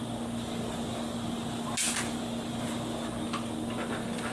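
A steady low hum with a sharp plastic click about two seconds in and a fainter tap later, as the airwasher's plastic housing parts are handled.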